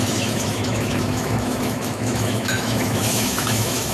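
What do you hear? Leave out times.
Hot oil hissing in an aluminium kadai as chopped shallots are spooned in to fry.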